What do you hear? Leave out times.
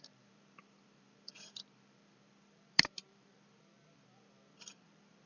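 Computer mouse clicking: scattered single and double clicks.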